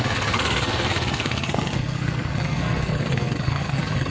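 Single-cylinder enduro dirt bike engine running steadily, a fast stream of firing pulses.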